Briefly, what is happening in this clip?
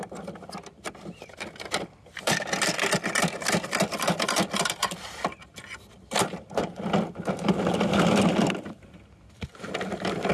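Plastic toy garbage truck and plastic toy bins handled on dirt.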